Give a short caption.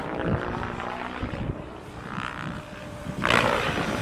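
Electric RC helicopter flying with its rotor governed at 1800 rpm.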